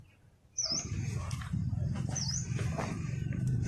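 A bird repeating a short, high chirp that dips and then rises in pitch, three times about a second and a half apart, over a faint low rumble. The first chirp comes about a second in, after a moment of near silence.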